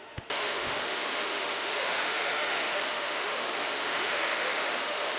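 Loud, steady rushing machine noise of a CNC bandsawing centre and its automatic loader running in the workshop, starting abruptly about half a second in.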